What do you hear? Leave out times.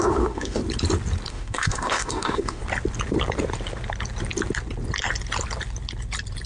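Bubble wrap and a paper padded mailer being handled and unwrapped: irregular crinkling and crackling with scattered sharp clicks.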